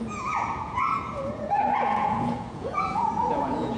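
A dog barking and yipping in high, short calls, about five times in quick succession, some sliding in pitch.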